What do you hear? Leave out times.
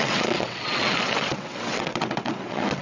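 Aerial fireworks display: shells bursting one after another, many sharp bangs and crackles, with dense clusters of rapid pops several times.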